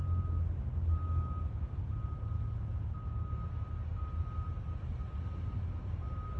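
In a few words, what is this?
backup alarm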